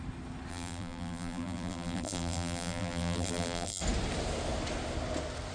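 Two sharp metallic clicks, one about two seconds in and a brighter one about four seconds in, over a steady low rumble.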